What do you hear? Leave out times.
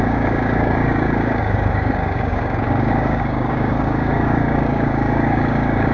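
Kymco MXU 400 ATV's single-cylinder engine running as the quad is ridden, pulling harder for two long stretches and easing off in between, with a steady rush of tyre and wind noise underneath.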